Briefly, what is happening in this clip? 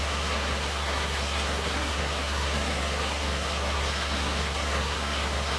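Luscombe light airplane's engine and propeller running steadily in flight, a loud, even drone heard from inside the small cabin, with airflow hiss over it.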